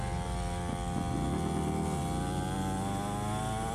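Small two-stroke engine of a cheap mini dirt bike running under way, its pitch rising steadily as the bike gathers speed.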